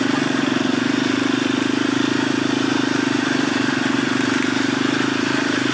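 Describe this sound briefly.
Quad bike (ATV) engine running steadily while riding over a dirt track.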